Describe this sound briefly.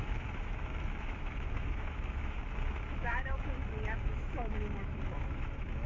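Car interior noise while driving on a rain-soaked highway: a steady engine and tyre drone with the hiss of water off the wet road.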